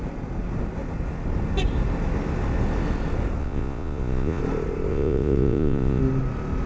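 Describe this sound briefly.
Motorcycle engine running steadily at low speed, with wind and road noise.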